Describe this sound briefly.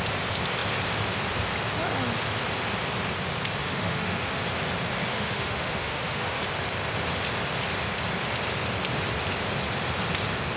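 Heavy rain falling steadily in a severe thunderstorm, an even downpour on the ground and roofs.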